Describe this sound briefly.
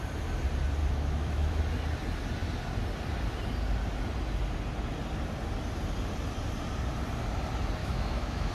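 Steady street traffic noise from buses and cars, with a constant heavy low rumble.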